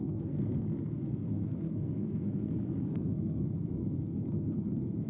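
Boeing 777-300 cabin noise during the climb after takeoff: a steady low rumble of the jet engines and rushing air, heard from inside the cabin.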